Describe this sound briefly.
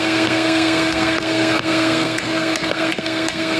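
Hand hammer striking red-hot steel on an anvil while forging a spearhead.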